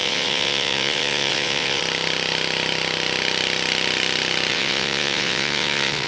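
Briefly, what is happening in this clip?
Garden tractor engine running hard under load while pulling a weighted sled, rear tires spinning in the dirt.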